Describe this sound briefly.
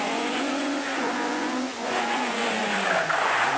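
Renault Clio Maxi Kit Car rally car's two-litre four-cylinder engine at high revs as it passes.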